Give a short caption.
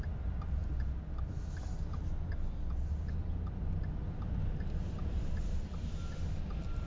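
Steady low rumble of a car on the move, heard from inside the cabin, with a faint regular ticking through much of it.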